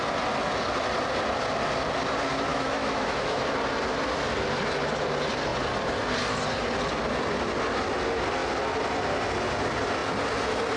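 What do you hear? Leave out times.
A field of dirt-track street stock race cars circling the track together, their engines running in a steady, loud mix.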